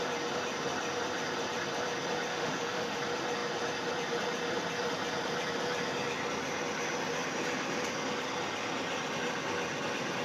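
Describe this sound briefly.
Milling machine running under slow power feed.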